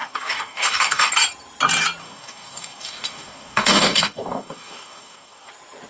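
Metallic clinks and rattles of a spanner, nut and threaded rod being taken off a bearing just pressed into a washing-machine motor's rotor hub, with two louder clanks about one and a half and three and a half seconds in, then quiet.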